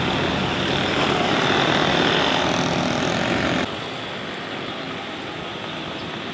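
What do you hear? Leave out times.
Steady outdoor street noise with no clear single event.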